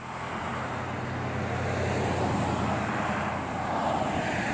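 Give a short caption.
Road traffic: vehicles driving by on the road, a steady rush of engine and tyre noise with a low hum.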